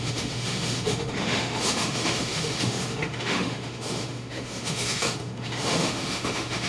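Packing peanuts rustling and squeaking against cardboard as a hand digs through a shipping box and scoops them out, in uneven bursts.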